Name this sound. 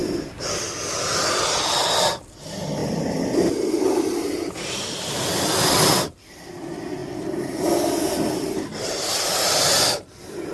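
snake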